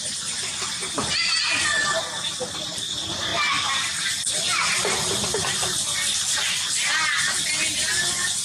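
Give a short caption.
A steady, high-pitched insect chorus.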